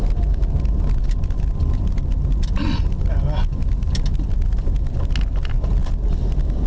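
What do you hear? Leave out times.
Car engine and road rumble heard from inside the cabin while driving.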